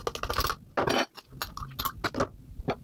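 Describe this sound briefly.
Metal spoon stirring a thick, gritty brown sugar and coconut oil scrub in a glass jar: irregular crunching and scraping, with sharp clicks where the spoon hits the glass.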